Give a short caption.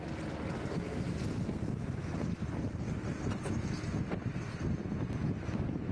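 Boeing C-17 Globemaster III's four Pratt & Whitney F117 turbofans at takeoff power, a loud, ragged, crackling rumble as the jet rolls down the runway.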